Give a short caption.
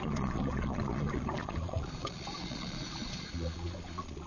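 A scuba diver breathing through a regulator underwater.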